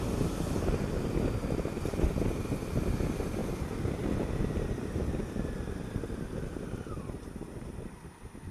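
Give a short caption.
Honda Africa Twin CRF1000L's parallel-twin engine running under way, mixed with wind rush over the helmet-mounted microphone.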